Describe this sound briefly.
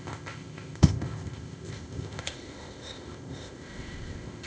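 Steady low hum under quiet handling noises.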